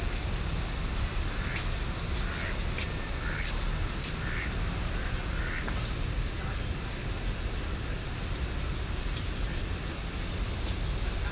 Taipei Botanical Garden, Taiwan - In the Park
In the Park, Sony PCM D50 + Soundman OKM II
台北市 (Taipei City), 中華民國